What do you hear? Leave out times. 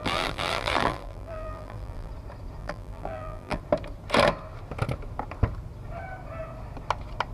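A cordless drill-driver runs in short bursts, driving the screws that hold the carburetor on a small two-stroke brush-cutter engine.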